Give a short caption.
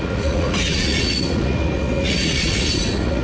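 Union Pacific freight train rolling past at close range: a steady heavy rumble of wheels on rail.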